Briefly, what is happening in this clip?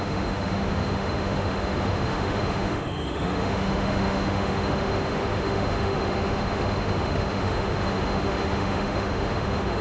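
Motor and propeller of a radio-controlled model aircraft, heard from a camera on board: a steady high whine over rushing wind noise.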